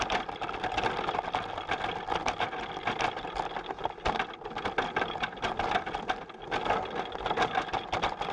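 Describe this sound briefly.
Bullitt cargo bike rattling and clattering as it rides over a bumpy dirt trail, with many sharp knocks over a steady whir.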